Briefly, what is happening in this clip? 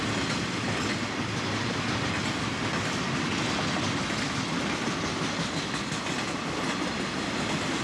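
Freight train of double-stack container cars and trailer flatcars rolling past in a steady rumble, its steel wheels clicking irregularly over the rail joints.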